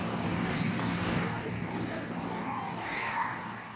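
Highway traffic passing close by: the tyre and engine noise of passing vehicles, dying away near the end.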